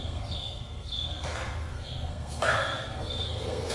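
Repeated short high chirps, each sliding down in pitch, coming about twice a second, with two brief soft rustles among them.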